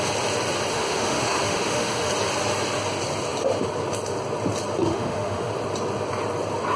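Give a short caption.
A saucepan of mackerel, zucchini and bok choy cooking on the stove with a steady sizzling hiss.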